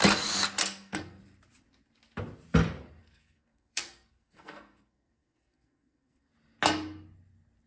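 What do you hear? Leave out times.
Small metal carburetor parts clattering and knocking on a metal workbench as the carburetor is taken apart and its float bowl is set down.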